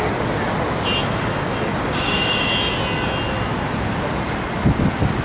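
Steady city traffic noise with a brief high-pitched squeal about two seconds in, and a few low buffets near the end.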